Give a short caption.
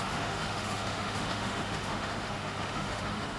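Heavy diesel engine of earthmoving machinery running under working load, its pitch dropping and recovering several times as the load changes, with rattling and clanking over it.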